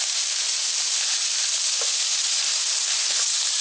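Sliced vegetables (carrot, onion, chili and tomato) sizzling in hot oil in a wok: a steady hiss.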